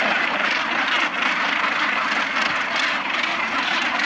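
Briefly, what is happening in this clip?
Dense, unbroken chorus of harsh, overlapping calls from a large northern gannet breeding colony.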